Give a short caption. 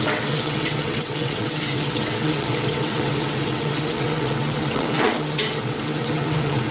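Painted spiny lobster meat sizzling in butter in a steel frying pan, a steady hiss over a low, even hum, with a few light clicks of the turner against the pan.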